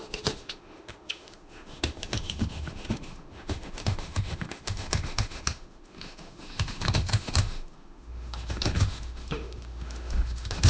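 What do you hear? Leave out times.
Fillet knife cutting along a chinook salmon on a wooden cutting board: irregular scraping and tearing as the blade works through flesh and along the bones, with small knocks on the board. The knife is one the owner admits needs sharpening.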